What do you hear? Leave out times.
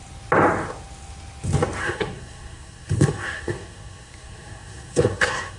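Kitchen knife dicing sausage on a cutting board: irregular knocks of the blade striking the board, single or in quick pairs, with short pauses between them.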